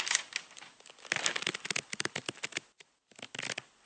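Paper crinkling and rustling in irregular bursts of short crackles as the wooden-backed solar panel is handled on a sheet of brown paper, with a brief pause near the middle.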